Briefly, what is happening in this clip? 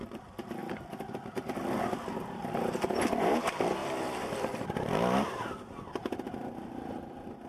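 Two-stroke trial motorcycle engine blipped in sharp throttle bursts, the pitch jumping up and falling back several times over a low running between them, as the bike climbs over rock steps.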